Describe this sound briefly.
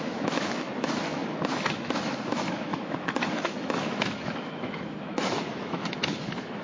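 Professional fireworks display.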